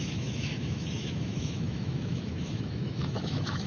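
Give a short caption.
Wind buffeting the microphone: a steady low rumble, over a thin, steady high-pitched hiss.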